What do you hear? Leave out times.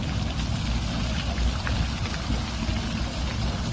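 Steady rush of running, splashing water on a park pond, an even wash of sound dotted with small drop-like ticks.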